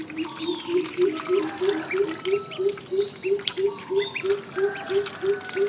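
A group of ducklings peeping, short high chirps coming thick and irregular, over a low call that repeats steadily about three times a second.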